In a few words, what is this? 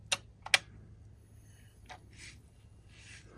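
wrench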